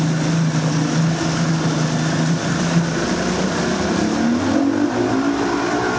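Mercury outboard motor running under way, its pitch steady for about three seconds and then rising as the engine speeds up, over a steady rush of churning wake water and wind.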